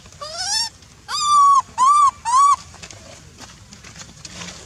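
A young macaque giving four high, clear calls in quick succession: a rising one, a longer level one, then two short arched ones.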